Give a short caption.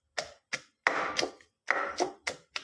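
A wooden pestle pounding green chillies, shallots and garlic in a clay mortar.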